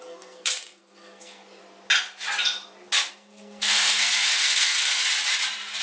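Construction work among steel scaffolding: three sharp metallic clinks about a second apart, then a loud steady hiss lasting a little over two seconds, over a low steady hum.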